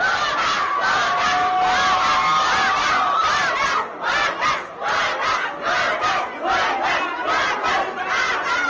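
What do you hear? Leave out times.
A dense crowd of fans shouting and chanting slogans, many voices yelling at once. Two rival camps are chanting separately, each for its own star. It is loud throughout.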